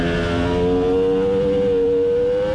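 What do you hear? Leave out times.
Yamaha YZF-R1's crossplane inline-four heard onboard at race pace.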